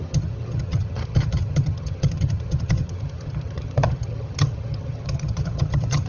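Computer keyboard typing: keys tapped in quick runs with short pauses between them.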